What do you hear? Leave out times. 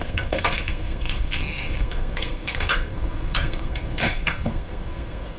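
Small irregular clicks and taps of fingers working the film and metal parts of a Kodak Retina Reflex's open film chamber while threading 35mm film onto the take-up spool.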